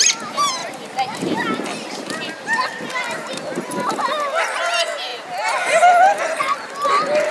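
Crowd of onlookers chattering, with dogs barking among them.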